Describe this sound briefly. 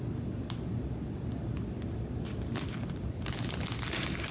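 Small plastic bags of diamond-painting drills being handled: a few faint ticks.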